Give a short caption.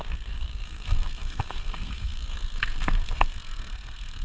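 Mountain bike rolling fast over a dirt trail: a steady low rumble of wind on the action camera's microphone and tyres on the ground, with irregular sharp clacks and rattles from the bike as it goes over bumps.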